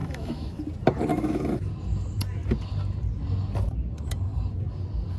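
Scattered sharp clicks and knocks of metal hooks and camp cookware being handled and hung on a cord.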